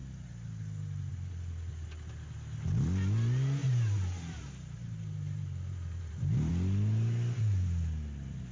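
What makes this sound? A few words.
car engine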